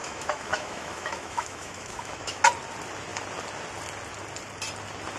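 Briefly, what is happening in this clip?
Potato chips frying in hot oil in a camp oven over a campfire: a steady sizzle with scattered small pops and clicks.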